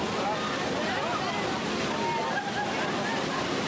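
Steady rush of falling water from a lit water curtain, with many voices chattering over it.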